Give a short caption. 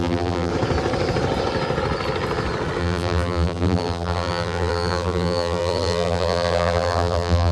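A helicopter flying over.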